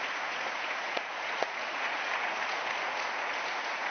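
A congregation applauding: a steady wash of many hands clapping, with a couple of sharper single claps standing out about one and a half seconds in.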